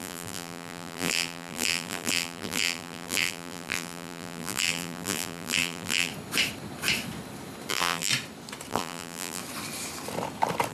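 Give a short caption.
Kitchen knife chopping cucumber on a wooden cutting board.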